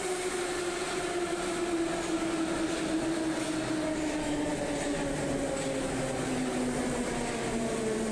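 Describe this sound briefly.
Moscow metro train braking into a station platform.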